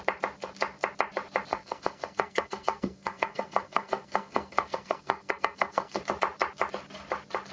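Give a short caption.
Kitchen knife chopping tomato, sausage and carrot on a wooden cutting board.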